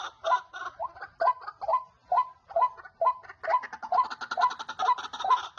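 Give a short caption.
White-breasted waterhen (ruak-ruak) calling, played as a bird-hunting lure call.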